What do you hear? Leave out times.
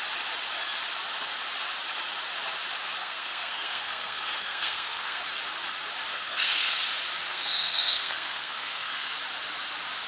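Steady hissing outdoor ambience of a city park, with faint distant bird chirps.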